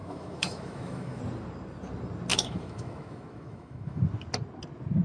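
A few sharp metallic clicks and taps, spaced a second or two apart, as a screwdriver works at the exhaust-port seal in a Honda CG125's cylinder head to pry the seal out.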